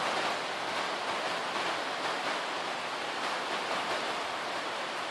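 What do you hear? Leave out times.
Steady rain falling on the plastic sheeting of a polytunnel roof, a dense hiss of countless small hits.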